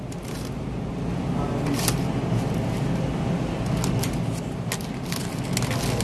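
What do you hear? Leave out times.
Steady low background rumble, with scattered sharp clicks and rustles as a black plastic fork digs through chili cheese fries in a paper fry boat lined with wrapping paper.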